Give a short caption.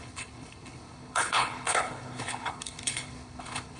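A spoon packing a grated mixture into a banana-leaf cone over a plastic bowl: a few sharp clicks and crinkles of the leaf and spoon.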